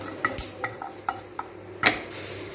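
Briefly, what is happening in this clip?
Wooden spatula scraping and knocking on a non-stick frying pan as crushed garlic cloves are stirred and dry-roasted without oil.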